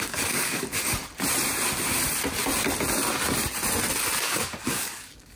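Plastic bubble wrap rustling and crinkling with scattered small crackles as it is pulled off a coil spring by hand; it cuts off near the end.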